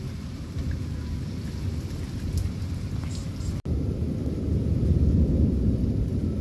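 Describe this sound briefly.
Heavy thunderstorm.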